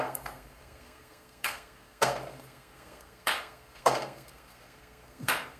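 Ping-pong balls tossed at an egg carton, hitting it and the floor: seven sharp light taps, mostly in pairs about half a second apart, each a bounce that dies away quickly.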